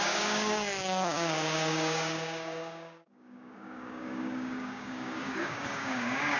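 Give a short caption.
Race car engine at full throttle on a hill climb: a Citroën Xsara rally car pulls hard, its pitch climbing and dropping back at upshifts. After a sudden break, a Renault Clio race car accelerates.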